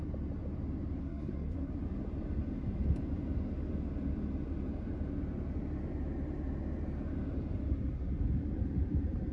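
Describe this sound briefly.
2015 BMW M4's twin-turbo straight-six idling, a steady low rumble heard inside the cabin.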